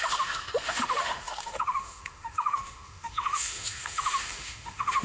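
An animal calling in quick stuttering runs of four or five short notes, repeated about once a second. The first two seconds also hold a hissing noise with a few clicks.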